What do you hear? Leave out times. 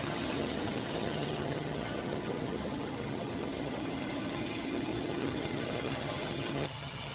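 A diesel freight locomotive passing close, its engine and steel wheels on the rails making a steady, noisy rumble. After a cut, a distant approaching freight's multi-note air horn sounds two long blasts, a short one and another long one: the standard grade-crossing signal.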